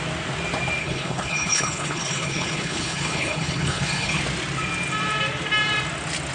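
Steady low drone of road traffic, with a short high beep repeating about once a second. A vehicle horn sounds for about a second, around five seconds in.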